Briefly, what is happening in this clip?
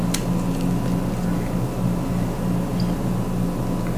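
Steady low room hum.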